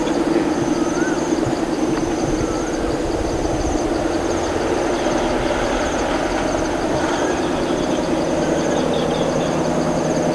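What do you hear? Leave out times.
Steady drone of a distant Alstom diesel locomotive's Pielstick engine, even and unbroken. Insects chirp over it in a fast, high, pulsing rhythm, with a few short bird chirps.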